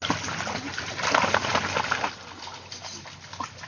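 A dog's paws splashing and stepping through a shallow, rocky stream, with irregular splashes that are loudest in the first two seconds and then fainter.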